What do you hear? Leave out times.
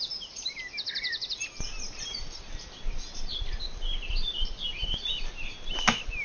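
Woodland birds singing: many short chirps and a few fast trills.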